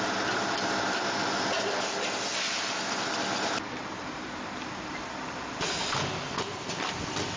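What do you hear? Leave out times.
Automatic packaging machine running: a steady mechanical hum overlaid with fast, irregular clicking and knocking from its moving parts.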